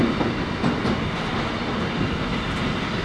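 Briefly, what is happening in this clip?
Intermodal freight train of container and tank-container flat wagons rolling steadily past: a continuous rumble of steel wheels on rail, broken by frequent irregular clicks and clacks from the passing wheelsets.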